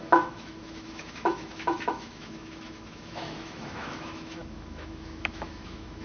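A few sharp metallic knocks and clicks as a small steel knife fitting is handled at a vise, with light rubbing between them. Later comes a single lighter, higher clink of the two polished steel fittings touching in the hand. A faint steady hum runs underneath.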